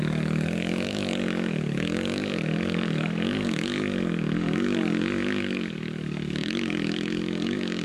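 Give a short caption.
Enduro dirt bike engine revving up and down under load on a muddy uphill climb.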